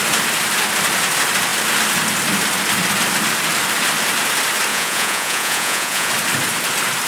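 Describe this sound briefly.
Heavy rain falling steadily, a dense even hiss.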